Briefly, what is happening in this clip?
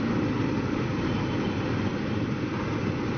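Empty freight wagons of a TasRail container and log train rolling steadily past at a level crossing: a continuous rumble of steel wheels on the rails.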